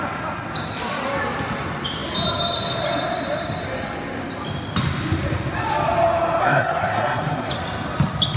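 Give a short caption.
Volleyball play in a large echoing gym: many players and spectators shouting and calling at once, loudest in two stretches mid-way, with the thuds of the ball being hit and a few short high-pitched squeaks.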